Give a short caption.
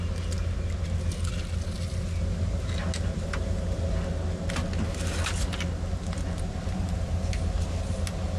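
Scattered light clicks and scratches of pliers and a weaving strip being worked through the rim of a bamboo basket, over a steady low hum.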